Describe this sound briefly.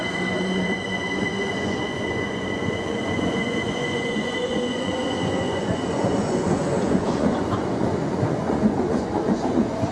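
Southern Class 377 Electrostar electric multiple unit pulling away and accelerating past.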